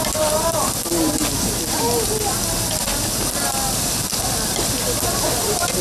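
Fish cake pancakes shallow-frying in oil on a flat griddle pan, sizzling steadily with scattered sharp pops and crackles.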